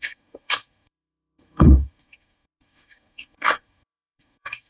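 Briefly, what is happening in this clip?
Printed book-page paper being torn into small pieces by hand: a series of short, separate rips and crinkles.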